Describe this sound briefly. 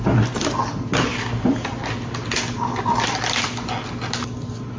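A young child's voice, with a plastic snack pouch crinkling in short sharp crackles as it is opened and handled.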